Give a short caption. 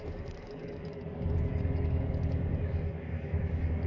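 Road noise from a car driving at speed on an expressway.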